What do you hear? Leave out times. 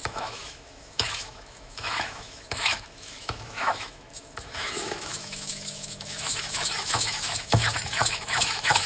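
A metal spatula stirring and scraping a thick, lumpy wheat-milk halwa mixture around a steel kadai, with sugar just added to loosen it. The strokes come in an irregular run of squelches and scrapes of metal on the pan.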